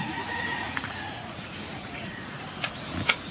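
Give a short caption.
A pig rooting in damp soil: faint snuffling with scattered small clicks and knocks, and birds calling in the background.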